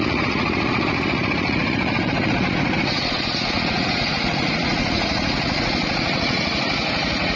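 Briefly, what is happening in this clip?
Homemade circular sawmill running with a steady whine.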